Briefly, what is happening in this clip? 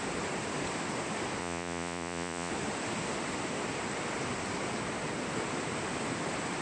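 A fast, swollen creek rushing in whitewater over its bed: a steady, unbroken roar of running water.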